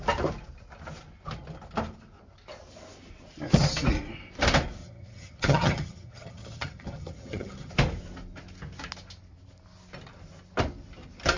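Knocks and clunks of a replacement glass stovetop cover and its frame being pushed and seated into an RV range, with about seven sharp knocks spread unevenly through.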